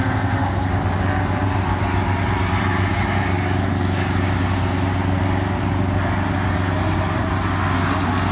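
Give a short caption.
Engines of vintage racing cars running as the cars drive slowly past one after another, among them an early Porsche 911's air-cooled flat-six.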